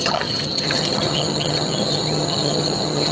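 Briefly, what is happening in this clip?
Insects calling steadily in one continuous high-pitched drone.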